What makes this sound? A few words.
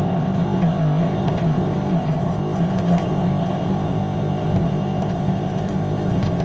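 ship engine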